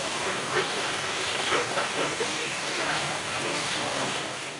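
Steady rain falling on pond water, with faint voices chattering in the background; the sound fades away right at the end.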